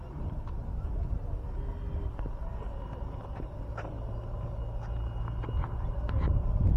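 Low rumbling wind noise on a body-worn action camera's microphone, with occasional light knocks and rustles from handling, swelling about six and a half seconds in.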